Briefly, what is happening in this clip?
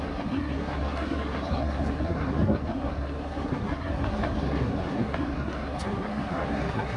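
Zoomlion ZD160S-3 crawler bulldozer's diesel engine running steadily under work, with the tracks clanking.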